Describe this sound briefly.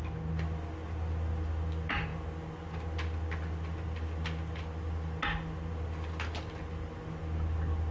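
A deck of tarot cards handled and shuffled by hand.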